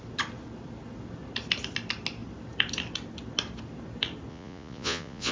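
A cat licking its fur: a scatter of small, quiet wet clicks at irregular times, some in quick runs, with two slightly longer ones near the end.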